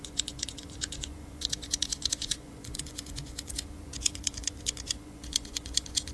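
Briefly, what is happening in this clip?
Unlubed budget linear mechanical keyboard switches, among them JIXIAN Holy Dog and Gateron Red KS3, typed on in turn with bare stems and no keycaps.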